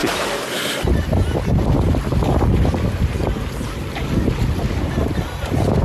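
Wind gusting on the microphone aboard a moving sailboat, with water rushing past the hull. The uneven low rumble of the wind starts about a second in and stays loud throughout.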